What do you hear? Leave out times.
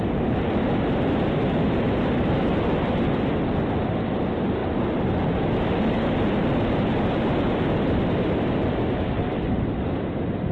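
Airflow rushing over the microphone of a camera mounted on an unpowered Grunau Baby glider in aerobatic flight.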